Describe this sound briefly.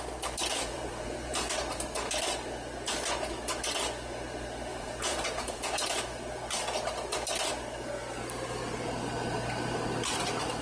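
Kodak Carousel 5600 slide projector changing slides one after another.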